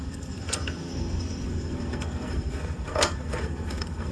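Stainless steel tubes of a bimini frame being worked together by hand, giving two short metallic clicks about a second in and again near three seconds, over a steady low rumble.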